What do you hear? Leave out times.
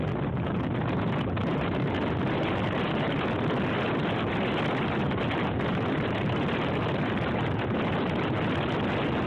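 Wind buffeting the microphone over steady road and engine noise from cars travelling side by side at speed.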